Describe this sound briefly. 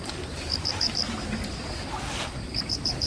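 Insects chirping.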